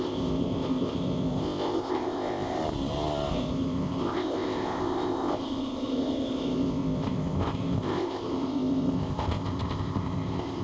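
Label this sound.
dirt bike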